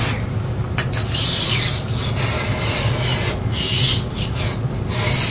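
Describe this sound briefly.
Hand blade scraper scraping old sealant off the top mating surface of a Storebro Bruk lathe's gearbox housing. It is a run of irregular rasping strokes, some long and some short.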